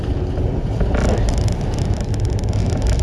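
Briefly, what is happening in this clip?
JR 115 series electric train running, heard from inside the car: a steady rumble of wheels and traction motors.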